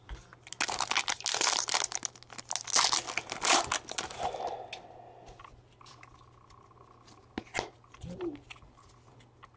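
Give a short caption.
Panini Elite Draft football card box and foil packs being torn open by hand: several bursts of tearing and crinkling wrapper.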